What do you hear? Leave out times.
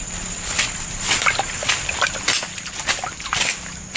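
A machete slashing through grass and weeds on a bank.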